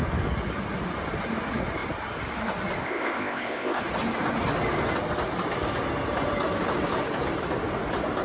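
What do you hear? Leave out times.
R188 subway train on the elevated Flushing Line express track running past: a long, steady rumble of steel wheels on rail with clickety-clack over the rail joints.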